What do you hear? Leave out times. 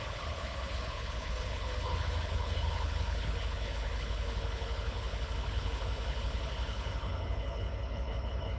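Class 66 diesel locomotive's EMD two-stroke V12 engine running under load as the locomotive creeps along, with a deep rumble.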